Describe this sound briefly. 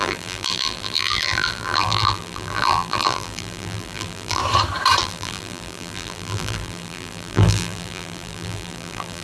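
A glass jam jar with a metal screw lid being handled.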